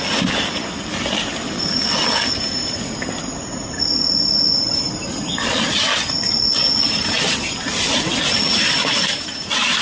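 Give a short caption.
Footsteps rustling and snapping through dry undergrowth and leaf litter, fading as the walker moves off.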